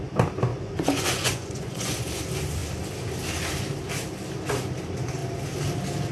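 Kitchen handling noises: a cluster of sharp knocks and clatters about half a second in, then lighter scattered taps and scrapes, over a steady low hum.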